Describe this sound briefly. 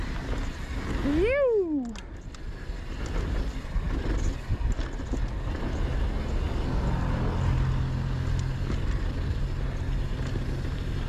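A mountain bike running down a dirt trail: tyres rolling and rattling over the dirt, with strong wind noise on the action camera's microphone.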